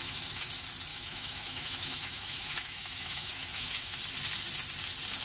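Hot oil sizzling steadily in a nonstick pan as whole peeled boiled eggs fry in it, with small crackles and spatters through the hiss.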